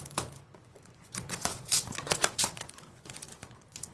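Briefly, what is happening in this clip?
Trading cards and pack wrappers being handled at a table: irregular clusters of quick, sharp clicks with light crinkling.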